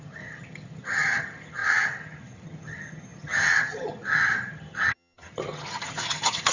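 A crow cawing: about five short harsh caws, mostly in pairs. After a moment of silence, a quick run of clicks and scrapes as a knife cuts into a raw whole chicken.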